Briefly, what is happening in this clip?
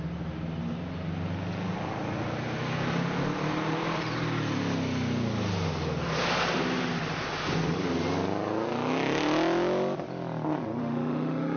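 Rally car engine revving hard. Its pitch repeatedly climbs and drops as it shifts gears and brakes for corners.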